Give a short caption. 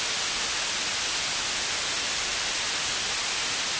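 Steady static hiss, even and unbroken, heavier in the high end, with no other sound standing out.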